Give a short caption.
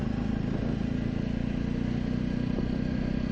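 Jawa motorcycle's single-cylinder engine and exhaust, heard from the saddle while riding in traffic.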